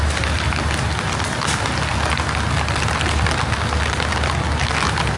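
Rain falling, with many small irregular ticks from drops landing close by over a steady low rumble.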